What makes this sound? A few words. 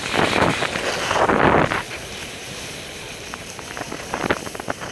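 skis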